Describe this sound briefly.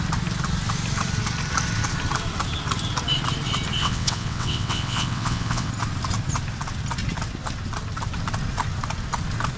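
A horse's hooves clip-clopping steadily on a paved road as it pulls a tonga, a two-wheeled horse cart, over a low rumble.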